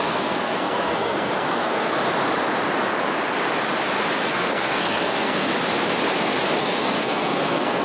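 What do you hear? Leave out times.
Sea surf washing onto a beach: a steady, unbroken rush of breaking waves.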